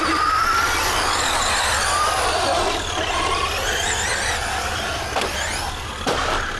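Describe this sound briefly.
Electric RC car motor whining, its pitch sweeping up and down as the car speeds up and slows.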